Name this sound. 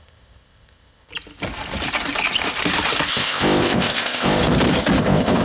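cart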